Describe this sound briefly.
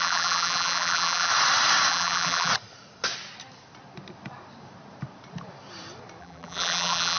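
Cordless drill driving a long screw into a PVC pipe wall.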